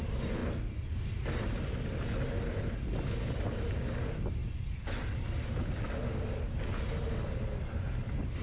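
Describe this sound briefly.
Wind buffeting the microphone as a Trek Roscoe 9 mountain bike is ridden along a dirt trail, a steady heavy rumble.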